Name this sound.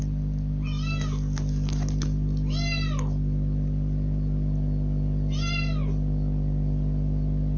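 cat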